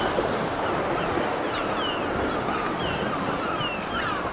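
Sea swell washing steadily over the rocks, with gulls calling above it in many short, falling cries.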